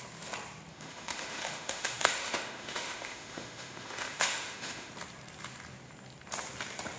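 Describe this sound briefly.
Brown packing tape and plastic wrapping crinkling and rustling as a taped package is unwrapped by hand.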